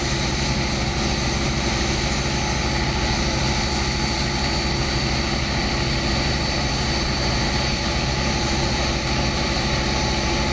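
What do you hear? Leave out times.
Sand-pumping engine and pump running at a constant speed, a loud unchanging drone, mixed with the rush of high-pressure water jets blasting sand into slurry.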